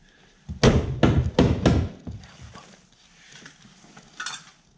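A hammer striking the Jeep Cherokee's fender sheet metal: four sharp blows about a third of a second apart, about a second in, followed by a few faint knocks. The metal is being knocked into shape to fit a snorkel.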